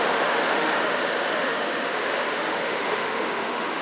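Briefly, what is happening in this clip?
Small ocean waves breaking and washing up a sandy beach.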